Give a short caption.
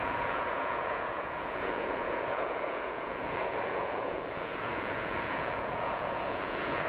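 Boeing 777-300ER's twin GE90-115B turbofans spooling up to takeoff thrust.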